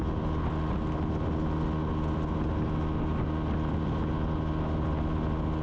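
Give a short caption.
125 cc motorcycle engine running at a steady cruising speed, one even drone whose pitch does not change.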